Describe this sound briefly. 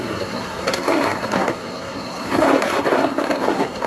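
Upright vacuum cleaner running on carpet with a steady motor hum. Several times it breaks into bursts of rattling and crackling as hard little pencil-cap erasers are sucked up through the nozzle.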